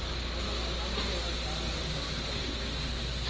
Juguang Rd., Jincheng Township - Traditional alley
Traditional alley, Traffic Sound
金門縣 (Kinmen), 福建省, Mainland - Taiwan Border, 3 November 2014